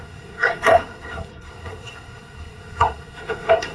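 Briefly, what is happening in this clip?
Metal screws being backed out of a UPS battery tray's front panel with a Phillips screwdriver: irregular small clicks and clinks of the driver tip and screws on the steel case, a few of them sharper and louder than the rest.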